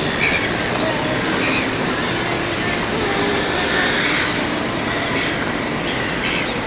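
Several birds chirping and warbling over steady city background noise.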